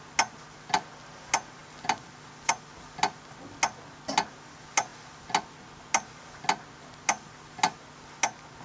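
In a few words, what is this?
clock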